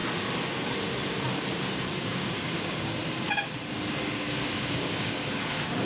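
Steady running noise of a city bus heard from inside the cabin: engine and tyres on a wet road. A brief high beep sounds a little past halfway.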